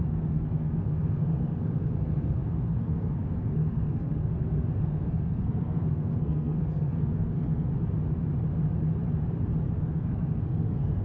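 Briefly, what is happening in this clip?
Jet airliner cabin noise in flight: a steady, even rumble of engines and rushing air, heard from inside the cabin.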